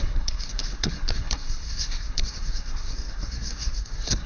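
Stylus writing by hand on a tablet screen: a run of sharp taps and short scratchy strokes, over a steady low hum.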